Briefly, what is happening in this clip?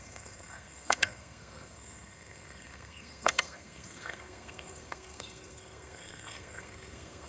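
Outdoor pond-side ambience with insects chirping in a steady, high-pitched buzz and faint scattered calls.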